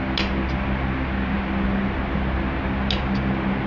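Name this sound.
scissors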